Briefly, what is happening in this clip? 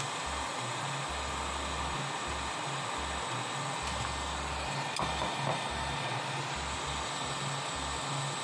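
Steady airy hiss of a hot air rework station's blower running on as the station cools down after desoldering.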